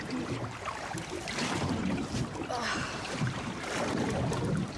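Sea water lapping and splashing against the side of a drifting boat, with a couple of louder splashes partway through.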